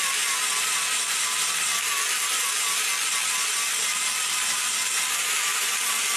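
Die grinder with a flame-shaped carbide burr on a long shaft running steadily, cutting the cast-iron intake port wall of a small-block Chevy cylinder head. A high whine that wavers slightly as the burr is swept up and down against the metal.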